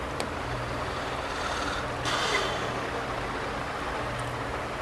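Steady room hum and hiss, with a couple of faint ticks and a brief swishing rustle about two and a half seconds in.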